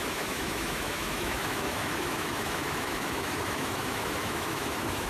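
Steady hiss of falling water from a waterfall coming down a rock face onto the boulders below.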